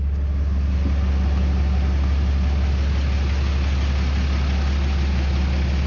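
A 2007 Dodge Ram 3500's 6.7-litre Cummins turbo-diesel idling, a steady deep drone with a hiss above it, running smoothly and in good order.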